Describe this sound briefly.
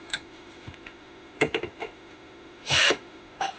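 A few short, quiet runs of a Festool cordless drill-driver driving screws into an aluminium frame.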